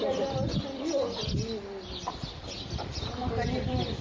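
Birds chirping in short high calls over the indistinct talk of a group of people.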